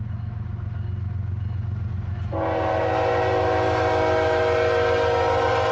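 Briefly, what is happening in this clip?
CSX diesel freight locomotives pulling hard under load, their low engine rumble building, with the multi-chime air horn sounded in four blasts, three long and the last shorter.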